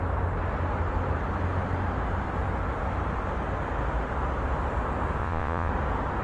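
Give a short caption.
Busy street ambience: a steady wash of traffic noise with a deep engine drone from nearby vehicles that shifts in pitch now and then.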